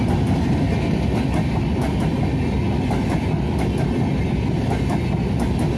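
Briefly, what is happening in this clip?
Express train of passenger coaches rushing past at speed, wheels clattering over the rail joints.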